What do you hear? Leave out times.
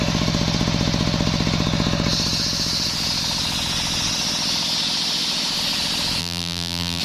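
Large table-mounted circular saw ripping coconut wood into planks: a steady high hiss from the blade in the cut over a low motor hum.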